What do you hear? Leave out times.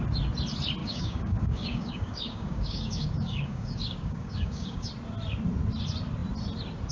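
A small bird chirping over and over.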